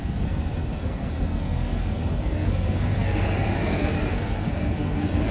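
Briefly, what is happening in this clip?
Road traffic noise from a queue of cars, vans and lorries crawling beside the footway.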